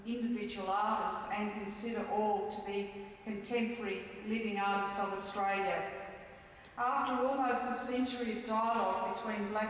neoscenes: Talking Blak - Tony Birch - neoscenes: Talking Blak
Melbourne VIC, Australia